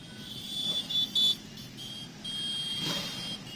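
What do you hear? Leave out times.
A parade of motorcycles riding slowly past, a mix of cruisers, sport bikes and scooters, their engines running in a steady low hum.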